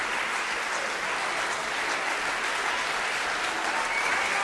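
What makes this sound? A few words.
applause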